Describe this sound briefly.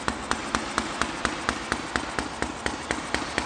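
Vintage Moto Guzzi horizontal single-cylinder engine running at idle, each firing stroke a distinct, evenly spaced knock.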